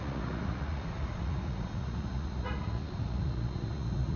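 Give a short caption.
Low rumble of road vehicles.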